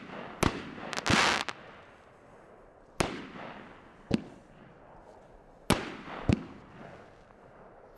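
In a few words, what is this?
fireworks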